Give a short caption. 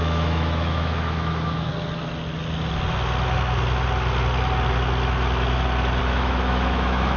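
Ford 8000 tractor's six-cylinder diesel engine running steadily under load while pulling a five-furrow plough through the soil. The engine note shifts abruptly several times.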